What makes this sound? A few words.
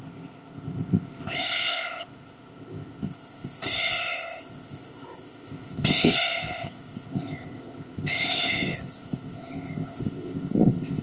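cat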